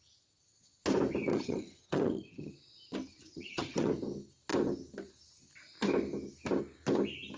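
A martial artist working through a Dragon-style kung fu form: a run of sharp, forceful sounds, about one every second, each fading within half a second.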